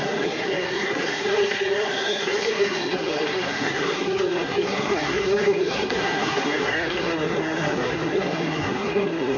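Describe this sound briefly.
Double-stack container train cars rolling past close by: a loud, steady rumble and rattle of steel wheels on the rails, with a constant ringing tone underneath.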